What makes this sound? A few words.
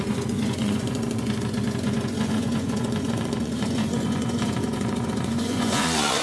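motorcycle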